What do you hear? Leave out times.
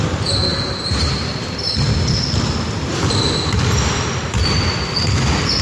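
Basketball being dribbled on a court.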